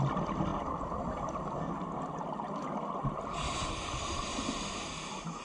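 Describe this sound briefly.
Scuba diver breathing through a regulator underwater.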